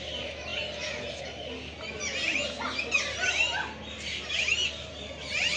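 Many small birds chirping and chattering together, a steady stream of short rising-and-falling calls.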